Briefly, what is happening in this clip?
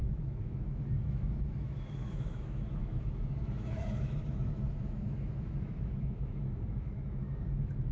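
Steady low road and engine rumble heard from inside a moving car's cabin on a highway, with traffic horns honking several times.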